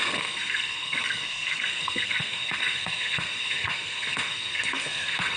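Rainforest insect chorus: a steady high drone with short trains of chirps repeating every second or so, with scattered sharp clicks and taps from close handling.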